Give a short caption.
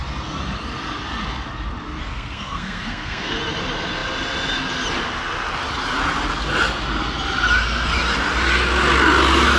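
Brushless electric radio-controlled cars running on a track, their motors whining, the pitch rising and falling with the throttle.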